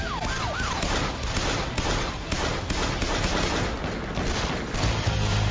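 A police siren yelps briefly at the start, then a gunfight: pistols firing many shots in quick succession.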